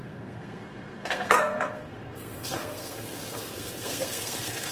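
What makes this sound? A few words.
sink tap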